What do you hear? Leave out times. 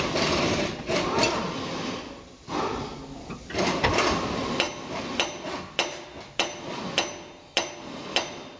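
Hammer blows on the steering knuckle and front wheel hub bearing assembly of a 2018 Hyundai Sonata, driving the bearing assembly out.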